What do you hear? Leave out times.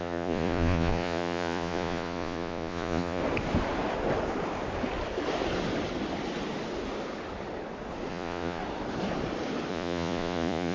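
Sea surf washing and breaking over shoreline rocks, swelling and easing, with wind buffeting the microphone.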